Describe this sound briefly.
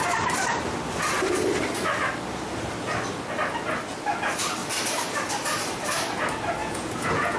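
Kakariki parakeets calling, a run of short sharp calls and clicks.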